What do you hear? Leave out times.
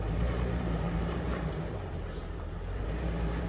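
A Jeep Wrangler LJ's 4.0-litre inline-six engine working under load as the Jeep climbs a rocky ledge.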